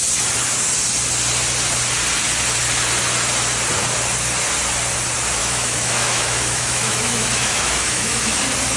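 Spray foam gun hissing steadily as it sprays two-component closed-cell polyurethane foam onto a metal barn roof, over a constant low hum.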